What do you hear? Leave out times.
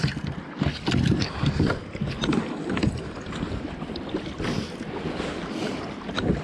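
Water lapping and splashing against a plastic pedal kayak's hull as it moves along, with wind buffeting the microphone.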